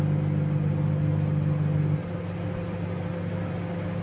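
A steady machine hum with a few fixed low tones. The strongest low tone cuts off abruptly about two seconds in, leaving a quieter hum.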